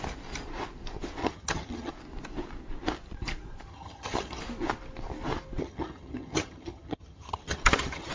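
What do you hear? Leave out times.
Close-up crunching and chewing of mouthfuls of shaved ice, a dense run of small crackles that goes on with every spoonful.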